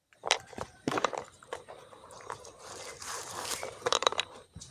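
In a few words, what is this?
leaves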